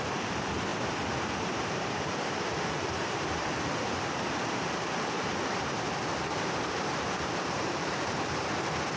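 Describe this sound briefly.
Shallow creek rushing over rock ledges and small rapids.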